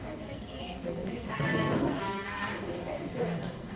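A person's voice in one drawn-out call lasting about a second, near the middle.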